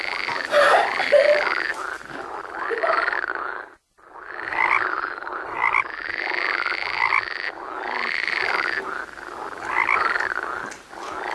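Frogs croaking: a run of repeated chirping croaks over a steady chorus, with a brief break about four seconds in.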